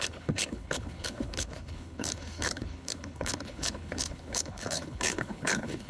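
Ratchet wrench with a 13 mm socket clicking as it is swung back and forth, undoing the plastic nuts on a car's accelerator pedal assembly: a run of sharp clicks, several a second.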